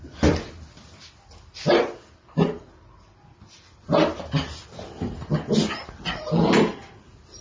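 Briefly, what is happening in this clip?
Ten-week-old Spanish water dog puppies barking, yapping and growling at play, in short scattered bursts with pauses between.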